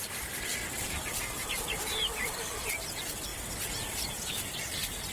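Wild birds calling in the bush: scattered short chirps and clicks over a faint low rumble, with a quick run of about eight low, evenly spaced notes about one and a half seconds in.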